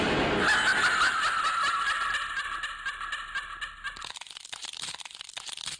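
Horror-show backing track playing a high, wavering cackling laugh. It gives way to a run of crackling clicks, then a sudden deep, falling boom about six seconds in.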